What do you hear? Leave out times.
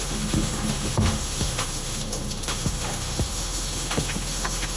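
Kitchen faucet running steadily into a stainless steel sink while plastic breast pump parts and bottles are hand-washed under it.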